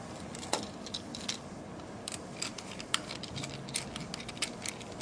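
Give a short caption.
Small irregular metallic clicks and light rattling from a screwdriver backing tiny screws out of a laptop hard drive's metal mounting bracket, and from the loose screws being handled.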